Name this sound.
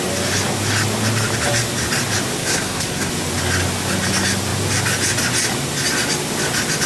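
scratching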